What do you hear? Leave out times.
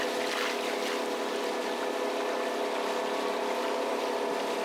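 Inland motor cargo ship's diesel engine running steadily as a constant drone, over the wash of river water.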